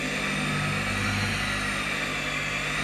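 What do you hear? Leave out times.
A few soft handling knocks.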